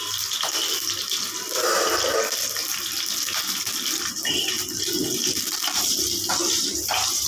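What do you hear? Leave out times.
Potato pieces frying in hot oil in a wok: a few scattered crackles.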